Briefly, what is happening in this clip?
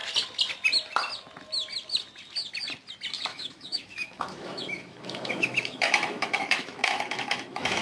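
Young chickens and ducks peeping and chirping as they peck at chopped tomatoes in a metal tray, with many quick clicks of beaks on the metal and some wing flapping.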